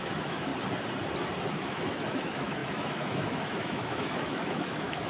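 Steady rushing of running water, like a nearby stream or rapids, with a few faint ticks near the end.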